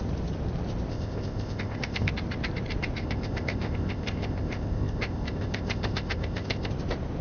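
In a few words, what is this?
pepper mill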